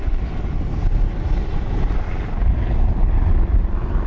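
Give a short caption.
AgustaWestland AW139 helicopter flying a display pass, its rotor and engine noise loud and steady throughout.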